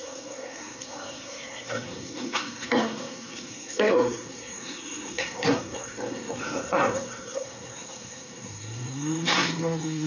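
Scattered metal knocks and clicks from tools and the banana chopper's electric motor being handled, the loudest about three and a half seconds in. Near the end, one long low moo from cattle.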